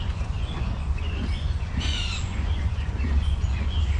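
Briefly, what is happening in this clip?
Wild birds calling and chirping in the trees, in several short bouts, over a steady low rumble.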